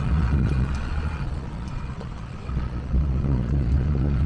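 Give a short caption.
Riding noise from a bicycle: the uneven low rumble of wind buffeting a small handheld camera's microphone, mixed with the tyres rolling over paving stones.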